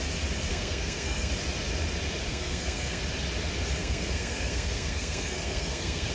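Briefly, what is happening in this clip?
Long freight train of open-top wagons rolling past.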